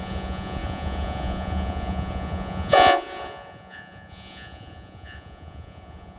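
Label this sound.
train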